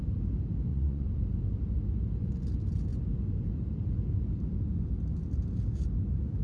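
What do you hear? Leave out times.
Steady low rumble inside the cabin of an Airbus A321 airliner on short final approach.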